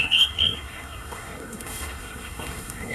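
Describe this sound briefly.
Chickens clucking.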